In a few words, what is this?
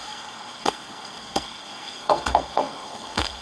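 wood chopping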